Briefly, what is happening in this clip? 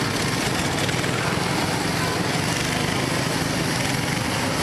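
Small go-kart engines running steadily as a group of parade go-karts drives past.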